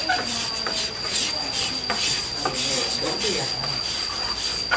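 Carved mun hoa ebony chair parts being sanded by hand: quick, scratchy back-and-forth rubbing strokes on the wood, about two or three a second.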